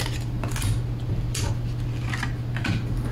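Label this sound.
trading cards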